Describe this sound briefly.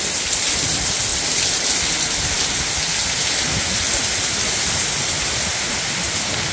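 Heavy, steady rain pouring down, with strong storm-wind gusts buffeting the microphone in a low, rumbling roar.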